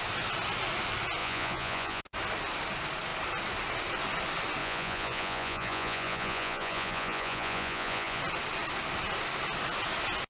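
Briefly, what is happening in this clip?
Heavy rain pouring on a city street, a steady hiss.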